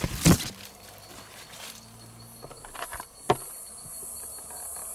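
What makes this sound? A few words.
insect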